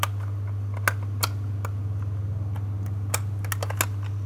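Irregular sharp clicks and clacks of a WE Desert Eagle gas blowback airsoft pistol being handled as its metal slide is worked off the frame, over a steady low hum.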